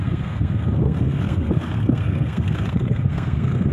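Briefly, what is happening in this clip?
Steady low rumble of a moving vehicle, with wind buffeting the phone's microphone.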